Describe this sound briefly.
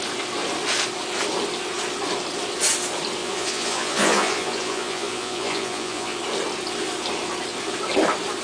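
Aquarium filter running with a steady hum and water trickle.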